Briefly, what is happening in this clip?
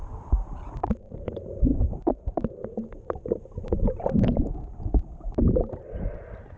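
Muffled underwater water noise picked up by a submerged action camera.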